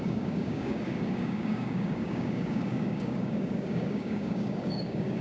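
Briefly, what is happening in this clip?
A long freight train of covered bogie wagons running past at speed.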